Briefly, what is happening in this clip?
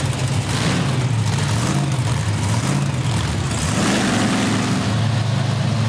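Big monster truck engines idling and revving.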